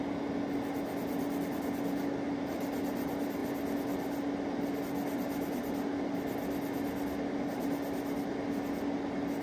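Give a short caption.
Electric nail drill (e-file) running at a steady speed with a constant hum, its bit filing down cured gel on the nails.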